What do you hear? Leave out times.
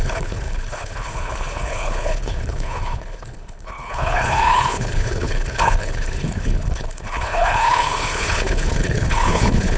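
Electric motor of a 9115 RC monster truck whining up in pitch again and again as the truck accelerates in short bursts, over a rough rumble of the tyres and chassis on uneven ground.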